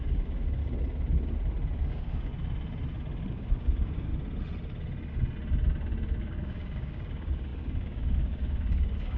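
Wind buffeting the microphone over the rush of water along a sailboat's hull as it sails through small waves, with a sharper splash near the end.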